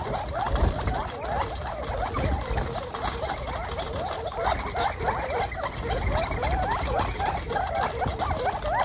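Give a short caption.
A flock of birds at a feeding spot chattering softly, with many short overlapping calls going on continuously.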